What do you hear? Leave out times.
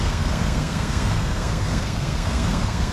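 Steady, loud roar of the fast-flowing river and the powerful Sumampan waterfall: rushing white water with no breaks.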